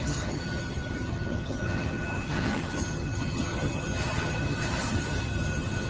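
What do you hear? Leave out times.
Freight train of autorack cars rolling steadily past at a grade crossing: a continuous rumble and rattle of steel wheels on the rails.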